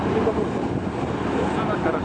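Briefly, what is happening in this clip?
Diesel engines of KrAZ six-wheel army trucks running as a convoy drives by at low speed, towing artillery pieces, with tyre and road noise.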